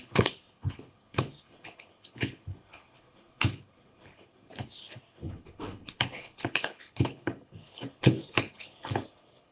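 Playing cards being dealt one after another onto a cloth-covered table: an irregular series of short, sharp card snaps and slaps, some close together, with brief quiet gaps between.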